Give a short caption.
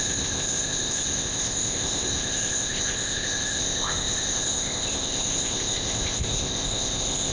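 A steady, high-pitched chorus of insects with a fast ticking pulse running through it, and a few brief chirps over the top.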